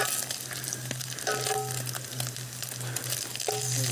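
Bacon sizzling in hot grease in a large cast iron skillet over a campfire, with a steady crackle and frequent small sharp pops.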